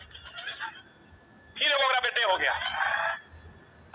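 A man's voice speaking in Hindi: a soft phrase near the start, then a louder, wavering stretch of voice in the second half.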